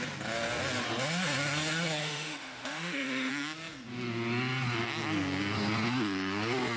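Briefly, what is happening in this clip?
Dirt bike engine being ridden hard, its pitch rising and falling again and again with throttle and gear changes.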